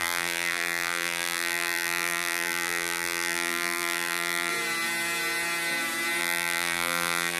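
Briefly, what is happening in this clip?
Aero 35 glow-plug two-stroke axial (horizontal-piston) model airplane engine running steadily at high speed with a buzzing note.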